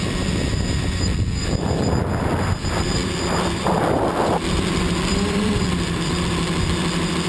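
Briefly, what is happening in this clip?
A multirotor drone's motors and propellers whirring steadily, heard from its onboard camera, with wind rumbling on the microphone.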